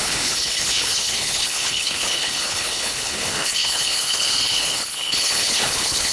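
Power tool running steadily: a continuous hiss with faint high whines, briefly dropping out about four and a half seconds in.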